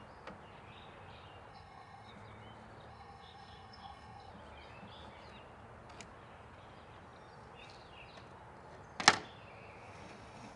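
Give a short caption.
Carpentry handling sounds while a 2x4 is measured on a plywood deck.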